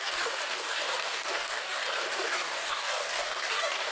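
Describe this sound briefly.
Shallow rocky stream flowing and bubbling over stones in a steady rush.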